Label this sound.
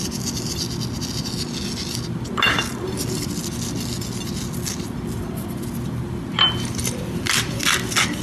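pepper mill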